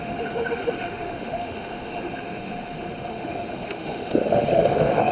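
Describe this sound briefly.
Underwater sound of a diver breathing out.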